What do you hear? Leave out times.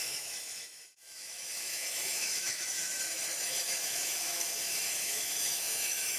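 Festool TS 55 REQ plunge track saw running and rip-cutting through a wooden sheet panel along its guide rail.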